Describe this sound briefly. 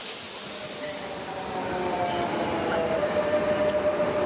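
Renfe class 447 electric multiple unit running past along the platform.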